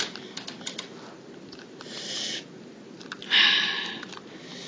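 Small irregular clicks and ticks from hands working a closed-face spincast fishing reel, with two short hissing sounds, the second and louder one just past the middle.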